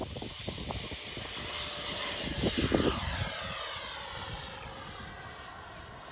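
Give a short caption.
Radio-controlled model jet taking off and flying past.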